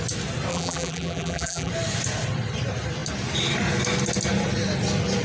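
Scattered light clicks and ticks at an irregular pace from handling a small relay module and its loose jumper wires, over a steady low hum.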